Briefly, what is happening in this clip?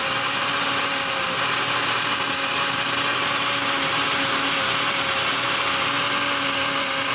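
Countertop electric blender running at a steady speed, pureeing tomatoes, onion, habanero chiles and cilantro into a liquid salsa.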